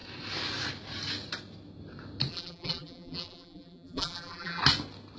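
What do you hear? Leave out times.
Rotary cutter and acrylic ruler at work on a cutting mat: scattered light clicks and taps.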